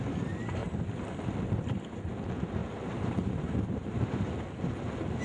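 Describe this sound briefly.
Wind blowing across the microphone as a steady low rumble, over the wash of choppy river water around a small boat.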